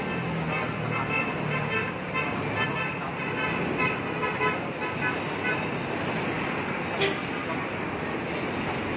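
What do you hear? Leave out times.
Road traffic on a busy multi-lane street.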